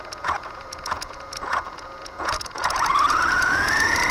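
Electric RC car's brushless motor and geartrain (3650–3300 kV motor on 3S, 60 A ESC) blipping on short throttle bursts about every half second, then a long whine that climbs steadily in pitch from about three seconds in as the car accelerates. Rattling clicks from the loose buttons of the onboard camera run through it.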